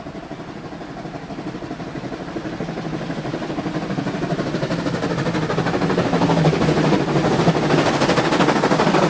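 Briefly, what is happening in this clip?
Steam locomotive running along the track.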